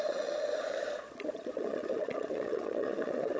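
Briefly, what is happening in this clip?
Scuba diver's regulator breathing, heard underwater.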